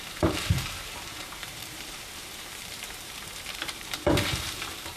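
Plastic spoon scooping cooked bulgur from a pan into a small glass bowl: soft scraping with a few sharp knocks of the spoon, two near the start and the loudest about four seconds in.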